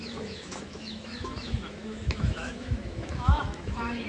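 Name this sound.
bird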